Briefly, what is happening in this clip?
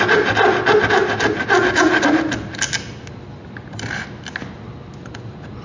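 Hand rasp filing the sawn edge of a melamine panel in three bouts of rapid strokes, fine-tuning a scribed cut to fit around a molding.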